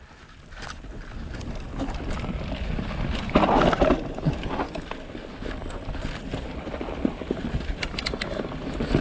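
Mountain bike running fast down a dirt forest singletrack: tyres rolling over dirt and roots and the bike rattling over bumps, with wind buffeting the microphone. The noise builds over the first few seconds as speed picks up, with a rougher, louder patch about three and a half seconds in.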